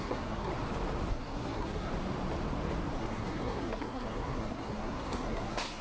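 Steady wash of distant city and harbour traffic noise, with a few sharp clicks near the end.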